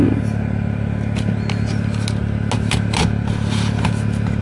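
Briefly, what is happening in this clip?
Sharp plastic clicks from a Sony WM-FX425 cassette Walkman being handled, with its buttons and switches worked.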